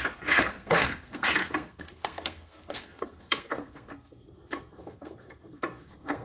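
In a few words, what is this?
ratchet wrench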